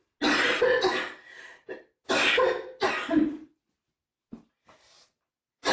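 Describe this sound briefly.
A person coughing in repeated short fits, mostly two coughs at a time.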